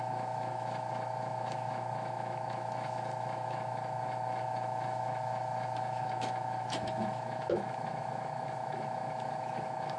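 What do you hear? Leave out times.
The eight-cam electric motor and cam mechanism of a 1920s magician automaton running with a steady hum and whine. A few sharp clicks from the mechanism come as the figure moves.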